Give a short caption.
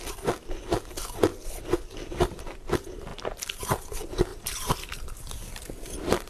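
Mouthful of crushed ice being chewed: a rapid, continuous run of crisp crunches and crackles as it breaks between the teeth.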